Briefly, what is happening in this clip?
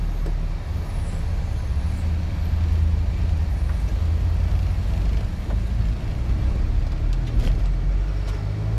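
Truck engine running, heard from inside the cab while driving.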